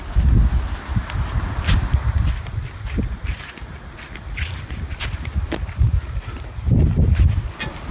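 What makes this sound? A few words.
footsteps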